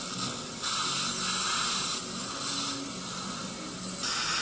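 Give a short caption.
Dental surgical suction running in the mouth: a loud, steady hiss that dips briefly several times as the tip is moved.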